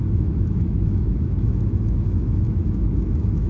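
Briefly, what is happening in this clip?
Steady low rumble of CFM56-7B jet engines and rushing air inside the cabin of a Boeing 737-800 on approach to landing, with its flaps extended.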